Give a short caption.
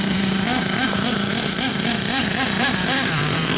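Small nitro RC monster truck engine revving up and down over and over.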